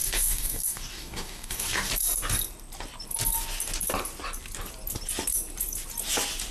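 A dog tugging and mouthing a plush chipmunk toy held in a hand: an irregular run of short scuffles and rustles as it pulls at the toy.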